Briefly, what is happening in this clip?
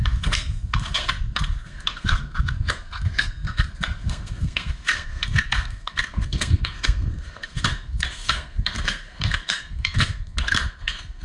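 Hoof knife paring the horn of a horse's hoof.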